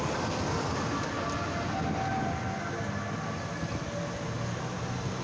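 Steady road and wind noise from a camera riding along on a bicycle through light traffic.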